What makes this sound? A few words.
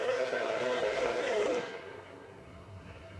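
steam train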